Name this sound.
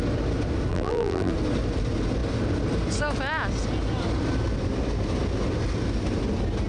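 airliner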